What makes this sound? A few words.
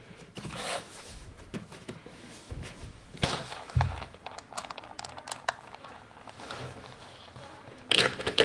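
drill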